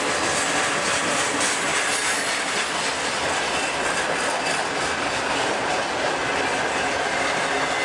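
Norfolk Southern intermodal freight train's trailer-carrying flatcars passing close at speed: a steady, loud rumble and clatter of steel wheels on rail, with a thin steady ringing above it.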